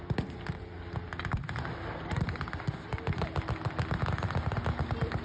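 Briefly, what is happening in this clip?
Small-arms and machine-gun fire.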